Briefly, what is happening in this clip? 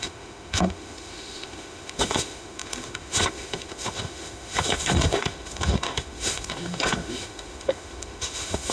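Rain hitting the phone.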